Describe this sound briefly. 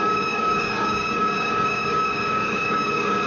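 Steady industrial machinery noise: a constant high-pitched whine over an even hiss and rumble, with no knocks or changes.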